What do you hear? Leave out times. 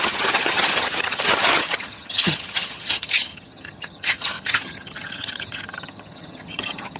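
Paper wrapping crinkling and a cardboard box rustling as things are unpacked, with a few sharp metal clicks from a metal trap being handled.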